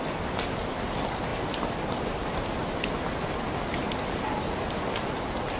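Steady rain falling, with single drops ticking sharply here and there.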